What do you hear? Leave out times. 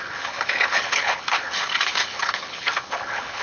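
Pages of a comic book being turned by hand: soft paper rustling with a few short, crisp flicks.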